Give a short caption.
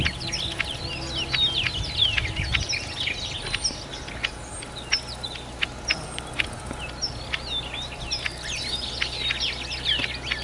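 Bluethroat singing faintly: a long, unbroken run of quick, varied high chirps and clicks.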